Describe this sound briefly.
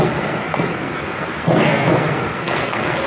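A diving springboard knocks as a diver hurdles and takes off.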